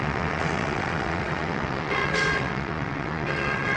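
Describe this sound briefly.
Heavy diesel trucks running steadily as they pass one after another.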